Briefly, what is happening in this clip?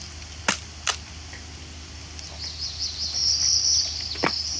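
A machete blade chopping into a wooden stick held upright.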